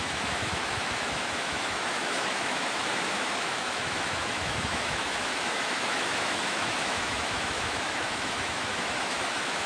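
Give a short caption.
Heavy rain and strong wind.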